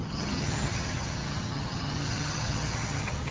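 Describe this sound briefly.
Wind buffeting the microphone, mixed with the buzz of the NIHUI U807 quadcopter's motors and propellers.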